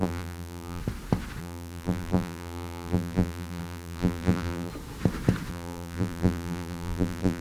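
Mediate finger percussion on the abdomen over the liver to map the liver span: a fingertip strikes the finger laid flat on the belly in soft paired taps, about one pair a second.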